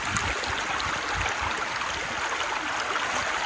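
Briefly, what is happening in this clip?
Shallow stream running over a gravel and pebble bed: a steady rush with a few faint clicks.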